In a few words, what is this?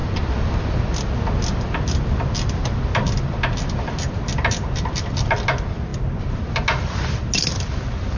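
hand tools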